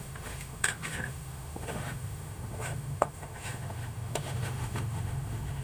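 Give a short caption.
A metal spatula scraping and stirring around a large metal wok as latik (coconut curds) fries in rendered coconut oil, with some sizzling.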